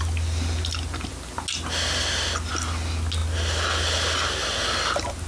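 People chewing forkfuls of spaghetti squash, soft wet mouth sounds, with one sharp click about one and a half seconds in, over a steady low hum.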